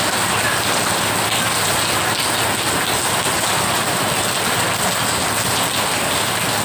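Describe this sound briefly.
Steady rain falling on standing floodwater, a continuous hiss of many small drops splashing on the water's surface.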